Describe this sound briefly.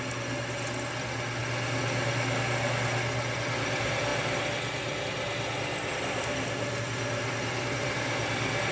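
Metal lathe running with a steady low hum while an acme thread is single-point cut on the spindle, the tone shifting slightly a few times as passes change.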